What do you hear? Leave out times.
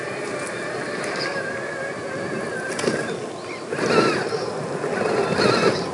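Axial SCX6 1/6-scale RC crawler's electric motor and geared drivetrain whining, the pitch wavering as the throttle changes while it crawls over roots.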